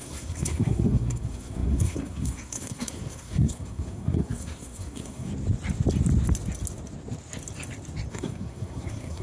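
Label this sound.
dog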